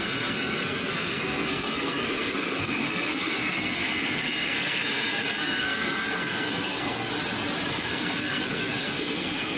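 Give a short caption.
N gauge model train running on the layout: a steady hiss of motor and wheels on the track.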